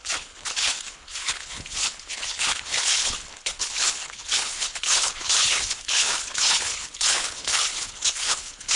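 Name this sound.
footsteps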